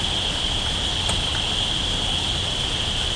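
Outdoor ambience: a steady high-pitched buzzing drone with a low rumble beneath it, and one faint click a little under one and a half seconds in.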